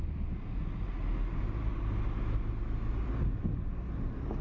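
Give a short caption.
Car engine and road noise heard from inside the cabin while driving in city traffic.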